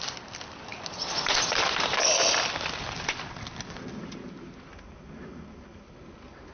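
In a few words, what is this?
turkey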